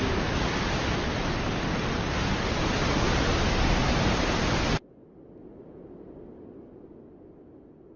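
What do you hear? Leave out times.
Storm sound of rushing floodwater and wind.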